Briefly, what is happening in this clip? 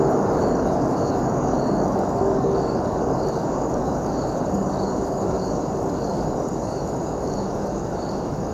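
Summer-evening riverside ambience: a steady wash of distant city noise fading slowly.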